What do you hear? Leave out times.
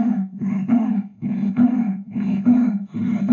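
Leopard giving its sawing call.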